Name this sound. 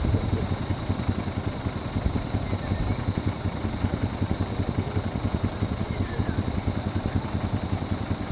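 bus engine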